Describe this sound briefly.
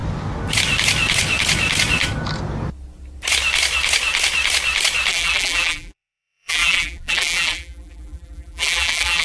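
Camera shutter clicks in rapid bursts, about six bursts of several clicks each with short pauses between them.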